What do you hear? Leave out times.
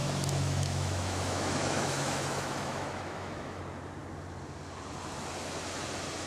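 Small waves breaking and washing up a pebble beach, the surf swelling and falling back in slow surges.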